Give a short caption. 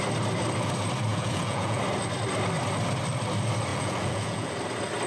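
Rail-mounted golf cart running along railway track: a steady motor hum with the rumble of its wheels on the rails and a faint steady whine.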